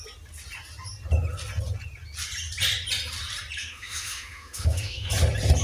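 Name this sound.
budgie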